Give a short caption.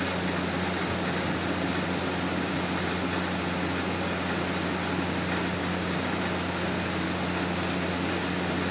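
A steady low mechanical hum over an even background hiss, unchanging throughout.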